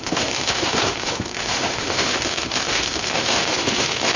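Paper packaging crinkling and rustling as a box is handled and unwrapped, with sharper crackles about half a second in and again about three seconds in.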